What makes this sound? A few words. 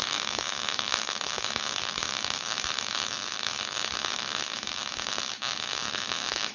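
welder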